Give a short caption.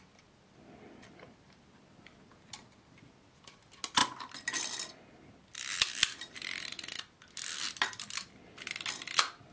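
Zenit 12XP mechanical 35 mm SLR camera body being worked by hand: irregular mechanical clicks, rasping ratchet-like bursts and several sharp snaps.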